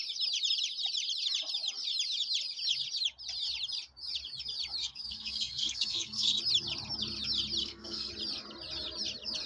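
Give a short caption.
A flock of young chickens peeping without a break, many rapid high-pitched chirps overlapping.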